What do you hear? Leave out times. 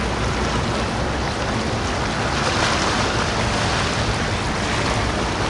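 Steady rushing outdoor noise, with wind buffeting the microphone and no distinct events.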